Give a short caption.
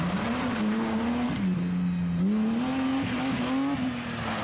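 Rally car engines on a gravel stage, the engine note climbing and dropping again and again as the car accelerates and shifts, loud as it passes close.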